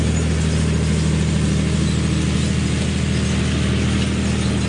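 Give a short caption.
John Deere 3350 tractor's turbo diesel engine running steadily under load, pulling a John Deere 1590 seed drill through stubble.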